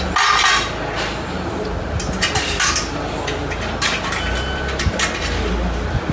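Metal clinks and clanks of steel tubes, bolts and fittings being handled while a black steel exercise frame is bolted together. A loud clank comes about half a second in and another about two and a half seconds in, with lighter ticks between.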